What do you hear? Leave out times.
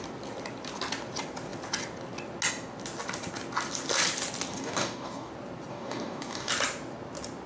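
A clear plastic blister pack being pried open and handled.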